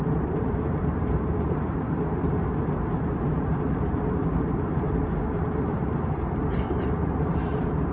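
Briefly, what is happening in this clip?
Steady in-flight cabin noise inside an Airbus A321neo during descent: an even rush of airflow with a low engine hum underneath.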